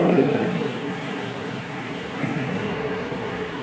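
A man's voice ends in the first half-second, then steady room noise, an even hiss in a meeting room, with a slight brief rise about two and a half seconds in.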